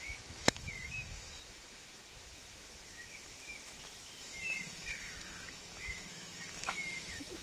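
Small birds chirping in short, scattered calls over a faint outdoor background with a low rumble. A single sharp click a little under a second in.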